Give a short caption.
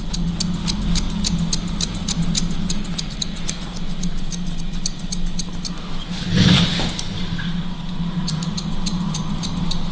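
Hairdressing scissors point-cutting into the ends of dry hair, a long run of quick, small snips with a few louder rustles, over a steady low hum.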